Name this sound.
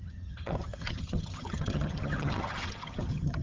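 fish splashing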